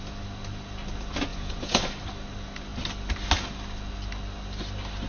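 Hands handling cardstock and pressing a strip of tape along its edge: soft rustles and a few small clicks, the clearest about two and three and a half seconds in, over a low steady hum.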